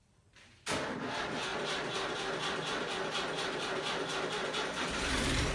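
Diesel farm tractor engine cranked over on its starter for about four seconds, then catching and running about five seconds in; a cold start after the tractor has stood unused for days.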